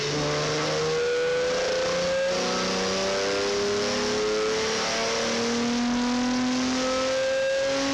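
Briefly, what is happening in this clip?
Infiniti G35's V6 engine revved while it is being tuned.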